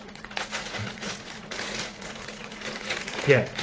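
Plastic blind-bag packets crinkling and tearing as they are opened by hand, a steady string of small sharp crackles.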